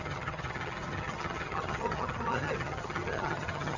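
Farm tractor's diesel engine running steadily while the tractor is driven, a low, even firing pulse throughout.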